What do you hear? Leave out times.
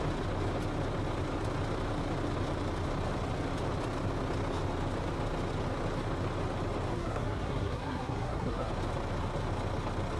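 A truck driving on a highway, heard from inside the cab: steady engine and road noise.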